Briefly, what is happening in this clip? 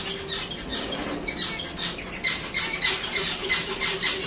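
Star finches chirping and twittering in quick, overlapping calls.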